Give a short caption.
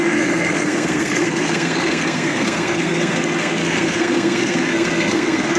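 Small rice mill hulling paddy, running with a loud, steady mechanical drone while milled rice pours from its chute into a sack.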